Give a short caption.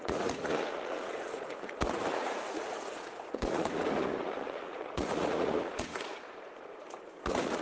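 Aerial fireworks going off in a steady barrage.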